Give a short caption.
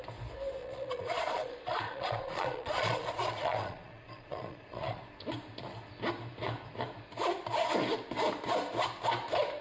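Metal spoon scraping and pressing thick apricot purée through a stainless-steel mesh sieve in quick, repeated rasping strokes, metal rubbing on the wire mesh.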